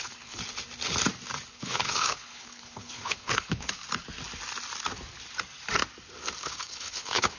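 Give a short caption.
Black plastic stretch wrap being slit with a small knife and torn and pulled away from a wooden crate, with irregular crinkling and ripping throughout.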